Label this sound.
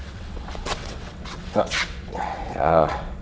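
dog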